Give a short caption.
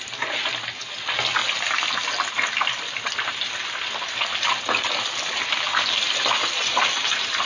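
Batter-coated chicken wings deep-frying in hot oil: a steady sizzle with frequent sharp pops and crackles.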